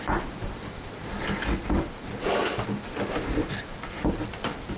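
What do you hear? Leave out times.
Scattered light clicks and wooden knocks from plywood discs being slid onto a steel shaft and handled as they are stacked.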